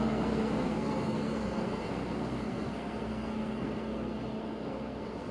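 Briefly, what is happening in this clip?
Road-rail vehicle, a rail-mounted excavator towing a flatbed trailer, running along the railway track on its diesel engine.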